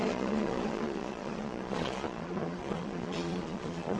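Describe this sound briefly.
Dennis Dart SLF bus's diesel engine heard from inside the cabin. It runs quietly.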